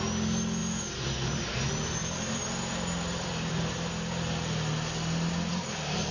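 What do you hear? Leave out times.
Scania R500 truck's V8 diesel pulling hard under full load, hauling a full trailer of logs up a hill.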